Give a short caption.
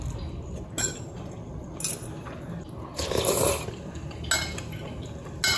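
A metal fork and spoon clink and scrape against a ceramic plate of instant noodles in broth.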